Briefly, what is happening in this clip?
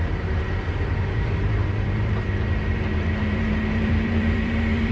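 Turbocharged Mazda MX-5's four-cylinder engine pulling hard at high revs on a fast lap.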